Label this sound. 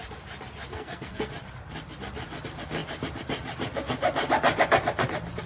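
hacksaw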